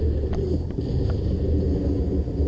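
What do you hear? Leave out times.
Steady low rumble of wind and handling noise on a body-worn camera's microphone as the wearer moves.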